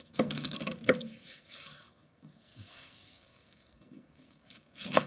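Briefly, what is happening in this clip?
Kitchen handling sounds.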